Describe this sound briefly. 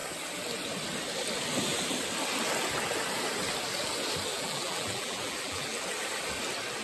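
Baltic Sea waves washing onto the beach.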